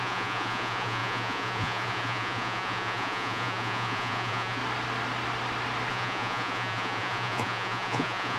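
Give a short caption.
Steady low hum and hiss of background noise.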